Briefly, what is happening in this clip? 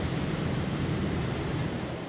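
Steady rush of wind and water noise on the open deck of a moving river cruise boat.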